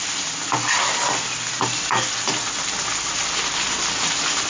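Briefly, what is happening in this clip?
Grated white pumpkin pulp simmering in its own juice in a non-stick kadai with a faint steady sizzle as the water cooks off.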